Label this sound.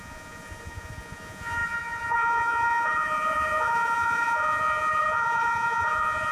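police siren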